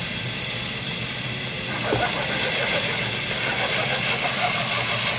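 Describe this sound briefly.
Minced garlic paste frying in hot oil in a stainless steel pan, a steady sizzle.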